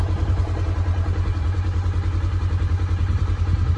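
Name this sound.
vehicle engine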